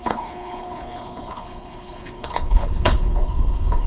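Hydraulic pump of a Huth exhaust pipe expander running with a steady hum and a few metal clanks. From about two and a half seconds in it works harder, adding a low rumble as the ram forces the expanding die into the pipe end.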